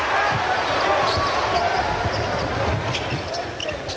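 Basketball dribbled on a hardwood court, low thumps at an uneven pace, over a steady din of arena crowd noise.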